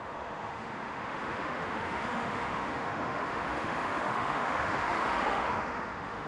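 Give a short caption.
Road traffic on a city street.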